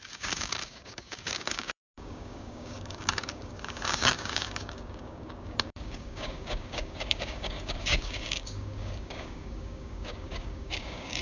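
Scissors snipping baking paper with the paper crinkling. After a brief break, a silicone spatula scrapes and presses crushed digestive-biscuit crumbs into a metal cake tin, with irregular scratchy crunches over a low steady hum.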